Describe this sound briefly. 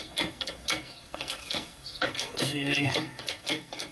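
Hydraulic bottle jack being pumped by hand under a tractor.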